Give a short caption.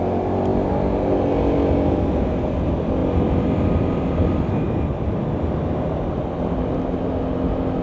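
Honda PCX 125 scooter's single-cylinder engine running on the move, with steady road and wind noise.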